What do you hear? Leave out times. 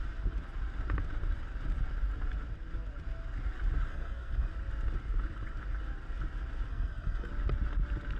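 Enduro motorcycle running along a rocky track, its engine under heavy wind noise on the microphone.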